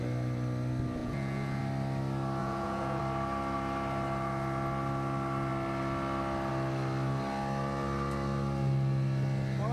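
Motorboat engine running steadily with the boat under way, its pitch stepping up slightly about a second in.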